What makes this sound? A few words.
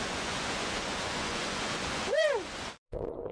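waterfall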